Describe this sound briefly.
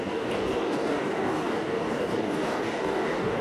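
NYC Subway R160A train accelerating out of the station.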